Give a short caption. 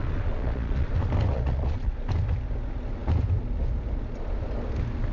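Steady wind and road rumble at a riding bike's microphone.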